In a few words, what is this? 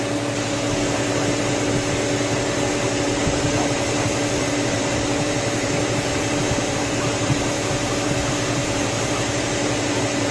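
cleaning machine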